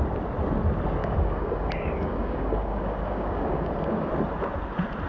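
Wind buffeting the microphone over sea waves washing against jetty rocks, a steady rushing noise with a low rumble and a few light clicks.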